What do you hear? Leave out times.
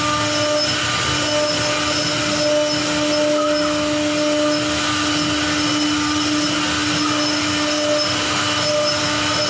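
Double-head CNC wood router with two 3.5 kW air-cooled spindles running and milling wooden boards. It makes a steady whine over a rough cutting noise.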